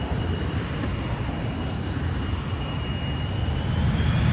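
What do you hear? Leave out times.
Cessna Citation Latitude's twin rear-mounted turbofan engines running with a steady low rumble.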